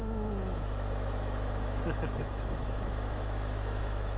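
Motorcycle running steadily while being ridden, a continuous low rumble.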